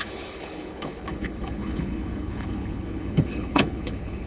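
Low steady rumble of an idling vehicle engine, with several sharp taps and clicks; the two loudest come near the end as a hand handles the pickup's fuel filler door.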